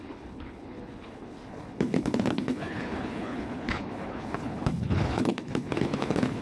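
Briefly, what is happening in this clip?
Fireworks display: rapid salvos of bangs and crackling from bursting aerial shells.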